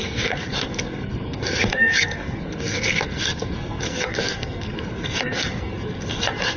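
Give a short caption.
Kitchen knife slicing a red pepper on a bamboo cutting board.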